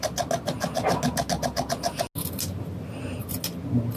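A brush stroked rapidly over a yarn pom-pom to fluff it out, about eight strokes a second, stopping abruptly about two seconds in. A few faint clicks follow.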